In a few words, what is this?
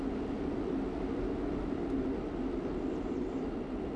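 wind noise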